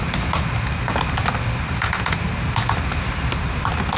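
Typing on a computer keyboard: a quick, irregular run of sharp key clicks as a line of code is entered.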